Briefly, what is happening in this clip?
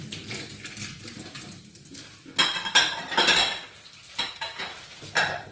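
Dishes and cutlery clattering.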